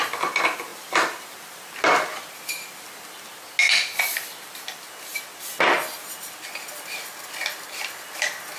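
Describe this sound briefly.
Wooden pole and metal clips of a Zempire Kitpac spike table being handled as the spare pole is worked free of the tabletop: a run of light clinks and rattles.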